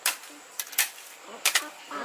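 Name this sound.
waterfowl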